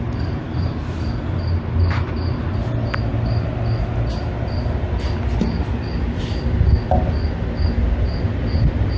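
A cricket chirping steadily, about three high chirps a second, with a few light clicks and knocks, the sharpest about seven seconds in.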